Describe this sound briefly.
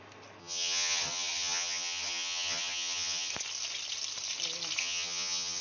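Chopped onion dropped into hot mustard oil in a kadhai.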